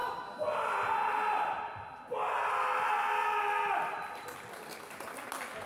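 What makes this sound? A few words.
fencer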